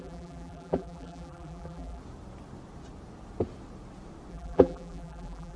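Billiard balls knocking as they are set down and rolled on a pool table: four or five separate short clicks at uneven intervals.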